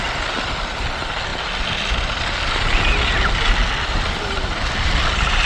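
Remote-control toy cars driving on an asphalt court: a steady whirring noise of their small electric motors and tyres rolling on the pavement.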